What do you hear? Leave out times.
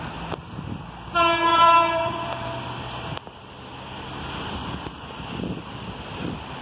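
Diesel locomotive's air horn sounding a series of steady chord blasts as the train approaches.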